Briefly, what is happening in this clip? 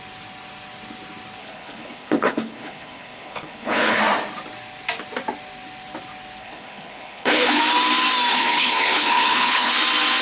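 Homemade table saw cutting MDF board: rasping cutting noise over a steady blade whine.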